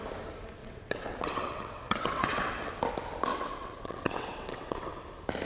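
Pickleball rally: paddles striking the hollow plastic ball and the ball bouncing on the hard court, a string of sharp pops about every half second, each echoing in the large hall.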